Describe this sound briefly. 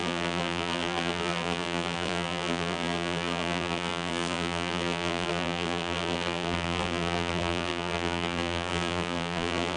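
Rain falling on a car's roof and windscreen, heard from inside the cabin as a steady, even patter of drops.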